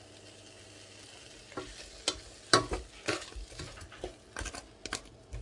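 Wooden spoon stirring chopped leeks, potatoes and nettles in a pot, sautéing in oil. Irregular scrapes and knocks start about two seconds in.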